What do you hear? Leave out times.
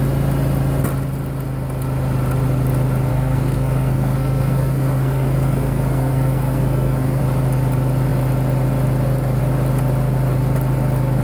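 John Deere X540 lawn tractor's V-twin engine running steadily under load while it plows snow.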